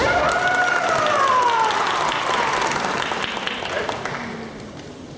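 A kendo strike: a bamboo shinai cracks sharply onto the opponent's armour, and at the same moment a fighter lets out a long, loud kiai shout that starts high and falls slowly in pitch over about three seconds.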